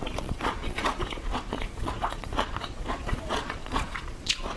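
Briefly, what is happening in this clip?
Close-miked biting and chewing of grilled skewered sausage, heard as a dense run of small mouth clicks throughout.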